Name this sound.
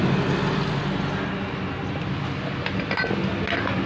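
metal parts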